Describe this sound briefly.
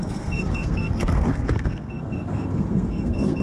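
Handheld metal-detecting pinpointer beeping in rapid runs of short, high pulses as its probe nears a buried target, over a gloved hand scraping through wet sand and pebbles.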